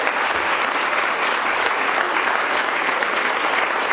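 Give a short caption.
A crowd of seated guests clapping steadily.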